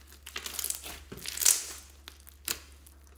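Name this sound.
slime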